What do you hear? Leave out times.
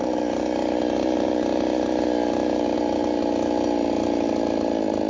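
Two-stroke Stihl-clone chainsaw idling steadily, not cutting.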